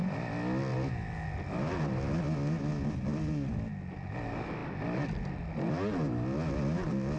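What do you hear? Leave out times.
Dirt bike engine running hard under racing load, its revs rising and falling again and again as it is throttled up, shifted and backed off.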